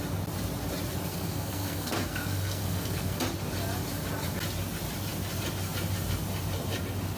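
Stir-frying in a wok over a gas wok burner: a steady burner and extractor-hood rumble with the noodles sizzling, and a metal ladle clanking against the wok a few times, the clearest about two and three and a half seconds in.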